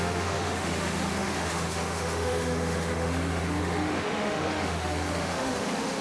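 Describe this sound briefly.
Hyundai crawler excavator's diesel engine running steadily under load, its pitch shifting up and down as the hydraulics work the boom and bucket.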